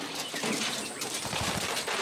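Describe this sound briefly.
Young male coturnix quail being handled into a wire cage: scattered clicks and knocks of the cage and carrier, wingbeats, and soft quail calls.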